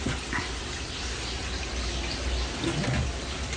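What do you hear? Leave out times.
Swimming-pool water sloshing and dripping in small splashes over a steady low rumble.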